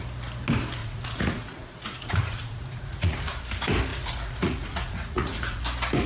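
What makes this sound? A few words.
footsteps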